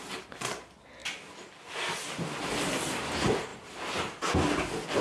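Unpacking a cardboard shipping box: cardboard and foam packing scraping and rustling, and plastic-bagged parts crinkling as they are lifted out, with a few dull knocks.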